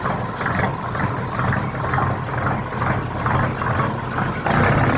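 Old AEC recovery lorry's diesel engine running, with a rhythmic clatter about three times a second; it gets louder about five seconds in.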